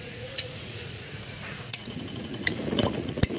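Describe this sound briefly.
Metal clinks and taps as a main bearing cap with its thrust washers is handled and set onto a tractor engine's crankshaft: a few scattered clicks.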